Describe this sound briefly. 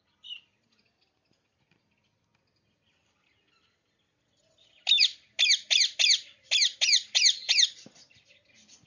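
Rose-ringed parakeets (Indian ringnecks) screeching.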